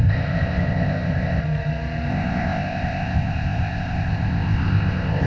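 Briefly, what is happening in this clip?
Legend race car's four-cylinder Yamaha motorcycle engine heard from inside the cockpit at racing speed. Its pitch falls briefly off the throttle.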